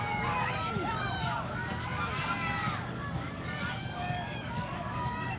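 Spectators at the trackside shouting and calling encouragement to the runners, several raised voices overlapping throughout.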